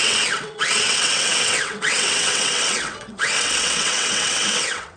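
Small electric kitchen appliance motor pulsed on and off, about four runs of a second or so each. Its whine rises as it spins up and falls as it winds down between pulses.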